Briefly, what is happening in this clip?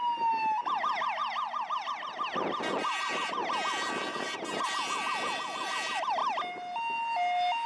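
Siren of a 1975 Ford C8000 Thibault aerial ladder truck cycling through its tones.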